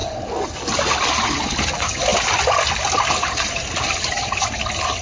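Water splashing and sloshing in a plastic tub while a dog is washed in it, with a steady trickle of running water underneath; the splashing is busiest about halfway through.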